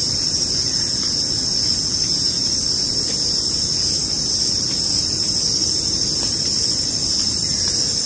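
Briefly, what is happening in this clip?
Rainforest insects in a dense, steady, high-pitched chorus.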